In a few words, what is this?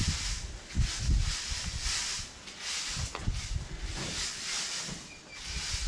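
goat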